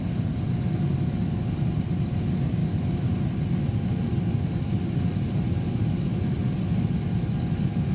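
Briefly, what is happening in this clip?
Airliner engines and airflow heard inside the passenger cabin during the climb after takeoff: a steady, loud low rumble with a few faint steady tones above it.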